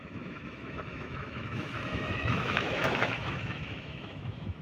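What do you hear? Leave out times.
Battery e-rickshaw passing close by.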